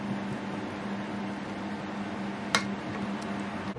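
A metal spoon clinks once against a glass mixing bowl of batter, over a steady low hum that cuts off suddenly near the end.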